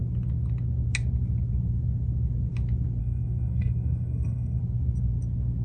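A handful of small, sharp clicks and taps as a cassette deck's capstan motor is handled and turned in the fingers, the clearest about a second in, over a steady low hum.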